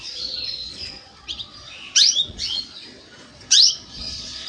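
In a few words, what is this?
canary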